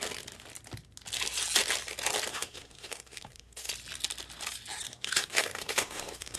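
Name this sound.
card wrapper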